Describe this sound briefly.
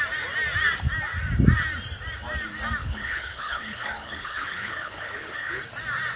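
A flock of birds calling in a dense chatter of quick, repeated notes.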